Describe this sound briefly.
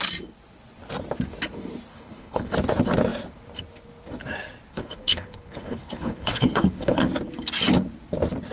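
Irregular metal clinks and knocks of hand tools and a puller being handled while the harmonic balancer is worked off the crankshaft of a 2.0 L engine by hand.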